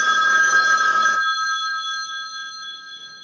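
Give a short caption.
Western Electric 2500 desk telephone's bell ringing on a test ring cycle.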